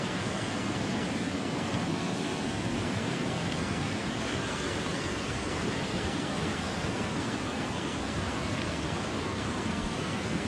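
Steady rush of a mountain creek's flowing water, an even loud hiss that cuts off suddenly at the very end.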